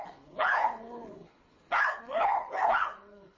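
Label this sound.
dog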